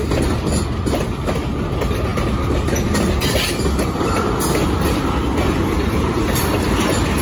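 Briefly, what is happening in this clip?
Freight train cars, covered hoppers and tank cars, rolling steadily past at close range: a continuous rumble of steel wheels on the rails, with scattered clacks as the wheels cross rail joints.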